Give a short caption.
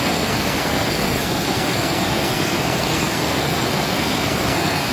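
Steady rush of a fast-flowing river, an even noise that holds without a break.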